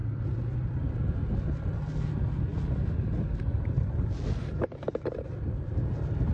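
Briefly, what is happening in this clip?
Yamaha SMAX 155 scooter's single-cylinder four-stroke engine running while riding, its pitch rising and falling with the throttle.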